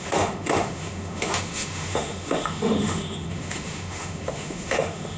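Hands kneading flour dough in a plastic bowl: the dough pressed and turned against the bowl, giving irregular sharp knocks and slaps, the two loudest close together just under half a second in.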